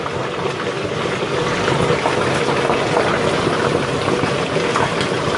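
Chicken wings deep-frying in hot oil inside a closed De'Longhi deep fryer: a steady bubbling sizzle with scattered small crackles, the vigorous boil of wings freshly lowered into the oil.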